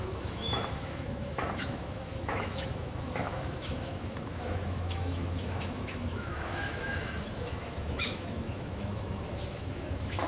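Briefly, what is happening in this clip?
Sparrows chirping in short, scattered chirps, with a rooster crowing and a steady high-pitched hiss underneath.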